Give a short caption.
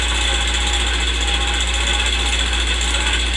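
Film projector running: a steady, rapid mechanical clatter and whir over a constant low hum.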